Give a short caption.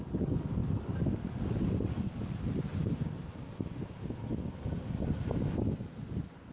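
Wind buffeting the microphone: a loud, uneven, gusty low rumble that rises and falls irregularly.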